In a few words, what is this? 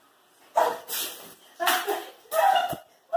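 voice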